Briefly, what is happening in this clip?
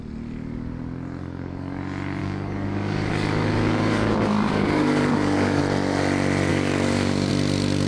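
Single-cylinder Tillotson 212cc kart engine with Stage 1 kit, racing muffler and governor removed, running hard at high revs as a dirt kart laps the track. It grows louder as the kart comes closer, and its pitch drops as the kart goes past.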